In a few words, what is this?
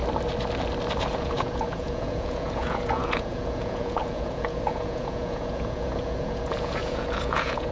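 simmering pot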